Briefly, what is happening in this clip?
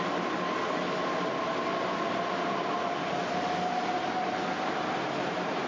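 Loud steady mechanical noise, a rumble and hiss with two whining tones in it.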